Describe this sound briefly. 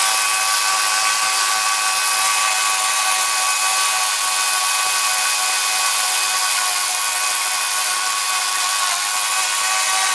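Murray riding mower running steadily with its blades engaged, cutting grass on newly replaced blade spindles; heard as a steady, high-pitched whine.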